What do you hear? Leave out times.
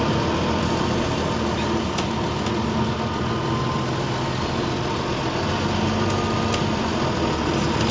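Inside a Wright Gemini 2 double-decker bus on the move: the diesel engine hums and road noise rumbles steadily, with the engine note shifting as the bus changes speed.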